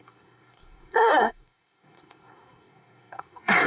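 A voice actor's short wordless vocal reactions: one brief exclamation about a second in, sliding down in pitch, and a sharp, breathy outburst near the end.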